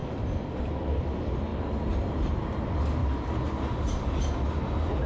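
A light rail tram running past close by on street track: a steady low rumble under general city-street noise, a little louder from about half a second in, with a few faint short clicks.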